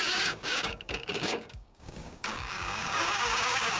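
Cordless power driver running screws in: a short burst at the start and a longer run of about two seconds near the end, with a sharp click between them.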